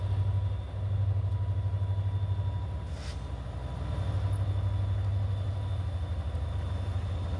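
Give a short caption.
EMD diesel-electric locomotives, two SD40-3s and an SD38-2, running as they pull a cut of tank cars past, their engines pulsing steadily in a deep low note. A steady high whine sits over the engine sound.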